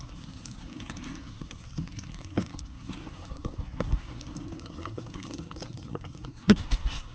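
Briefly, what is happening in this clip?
Water dripping and trickling off a wet whitebait net as it is lifted and handled, with small clicks and rustles of the net and frame.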